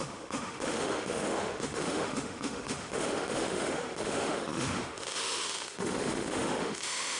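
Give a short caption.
A 200-shot compound firework cake firing from 20 mm tubes, its shots going off in rapid succession with bursting, crackling stars.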